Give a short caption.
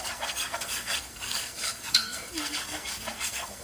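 A spoon stirring and scraping around a metal saucepan on the stove, continuous.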